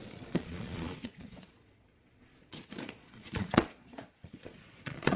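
A scissors blade slitting packing tape along a cardboard box's seam, a scraping hiss, followed after a short pause by sharp clicks and rustling as the tape is cut and the cardboard flaps are pulled open.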